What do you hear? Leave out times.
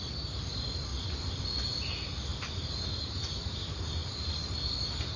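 A steady insect chorus, a fast pulsing trill, over a low rumble.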